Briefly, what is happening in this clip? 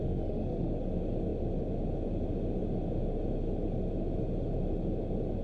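Honda FourTrax ATV engine running steadily under way, mixed with a dense rumble of wind on the microphone.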